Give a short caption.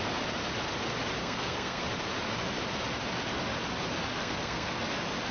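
A swollen river rushing over rapids, a steady, even wash of water.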